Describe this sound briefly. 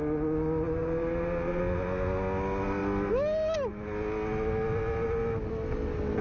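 Suzuki GSX-R600 inline-four engine pulling steadily under way at about 100 km/h.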